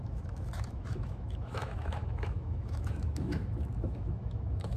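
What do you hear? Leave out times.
Scattered crinkling and crackling of a snack's plastic wrapper and cardboard box being handled, mixed with small clicks of metal chopsticks against a foam takeout container.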